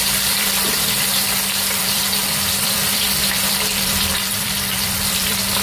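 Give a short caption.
Garlic, shallots and chilies sizzling steadily in hot oil in a steel wok, stirred with a perforated metal spatula.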